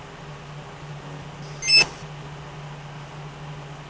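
A steady low hum, with one short, sharp, high-pitched beep-like click about two seconds in.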